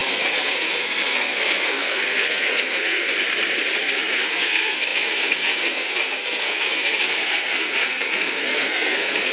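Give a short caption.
Steady rush of water pouring through the opened bottom drain of a marine shrimp pond.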